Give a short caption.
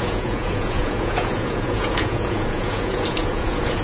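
Wet squelching of raw chicken pieces being mixed by hand into a yogurt and spice marinade in a glass bowl, with a few faint clicks.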